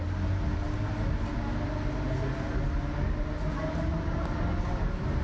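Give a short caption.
Euskotren 300-series electric train heard from inside the car as it pulls away, its traction motors giving a whine that rises slowly in pitch as it picks up speed. Under it runs a low rumble of the wheels on the track, with a few sharp clicks.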